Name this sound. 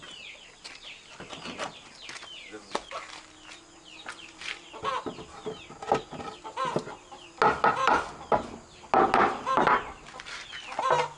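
hammer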